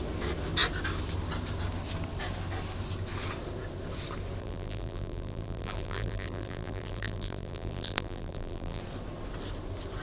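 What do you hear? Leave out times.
Dog panting steadily, with frequent short rustles and scrapes as it roots through papers and bedding.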